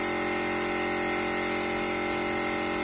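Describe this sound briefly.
Small portable electric air compressor running steadily, with the hiss of a spray gun spraying PU polish.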